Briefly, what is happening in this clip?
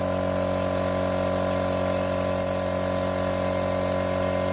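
A steady hiss.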